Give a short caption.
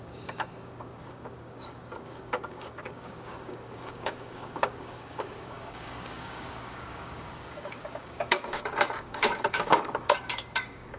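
Clicks, clinks and rattles of a hand tool and fasteners as a plastic engine cover is unscrewed and lifted off.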